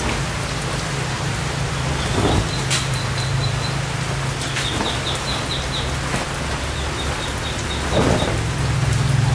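Trousers being handled and spread on an ironing board: cloth rustling with a few soft knocks, over a steady low hum. A run of faint high chirps comes through in the middle.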